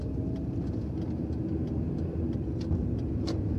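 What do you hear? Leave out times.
Car engine and road noise heard from inside the cabin as the car pulls away and accelerates.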